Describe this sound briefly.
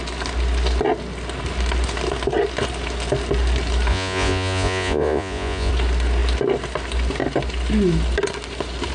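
Squid and pork sizzling on an electric grill pan, with metal tongs clicking against the pan now and then.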